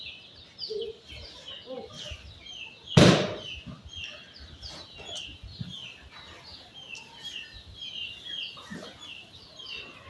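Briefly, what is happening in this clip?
A flock of chickens clucking, with many short, high chirps throughout.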